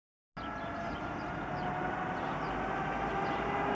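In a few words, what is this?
car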